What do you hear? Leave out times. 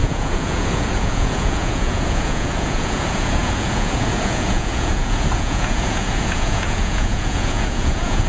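Ocean surf surging over a rock ledge and pouring into a tidal pool: a continuous heavy rush of churning water with wind buffeting the microphone.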